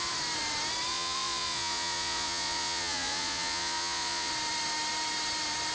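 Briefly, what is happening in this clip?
FPV quadcopter's motors and propellers whining steadily, the pitch dipping and rising a little as the throttle changes, over a steady hiss.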